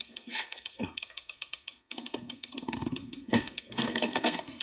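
Singer 237 sewing machine sewing a few slow stitches through a leather loop and nylon webbing: a run of faint, quick clicks from the machine's mechanism, with a short break about two seconds in and one sharper click a little later.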